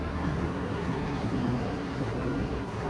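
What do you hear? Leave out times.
Street traffic: cars driving past with a steady low rumble.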